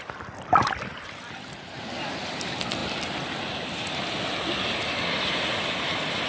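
Shallow sea water splashing against the camera at the surface, with one brief splash about half a second in, then a steady rush of surf and moving water.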